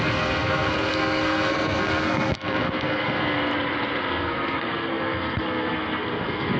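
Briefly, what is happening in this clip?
Sur-Ron X electric dirt bike under way: its motor and drivetrain whine in several steady tones that climb slowly as it gathers speed, over the hiss of tyres on wet pavement.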